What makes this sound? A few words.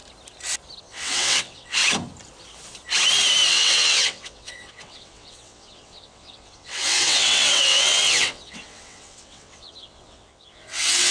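cordless drill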